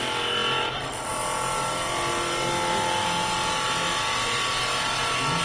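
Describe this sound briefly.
A turning tool cutting a wooden spindle on a running wood lathe: a loud, steady scraping-cutting noise with two brief breaks as the tool lifts off.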